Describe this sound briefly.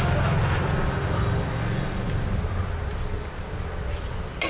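Wooden spatula rubbing and pressing a chapati on an iron tawa.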